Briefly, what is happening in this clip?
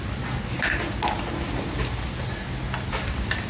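Raindrops falling on a porch: scattered, irregular drips ticking and pattering over a faint steady hiss and a low rumble.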